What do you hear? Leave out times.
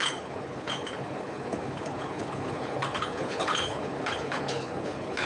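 Dishes and kitchen utensils clinking and knocking in many short, irregular strikes, some ringing briefly, over a steady low hum.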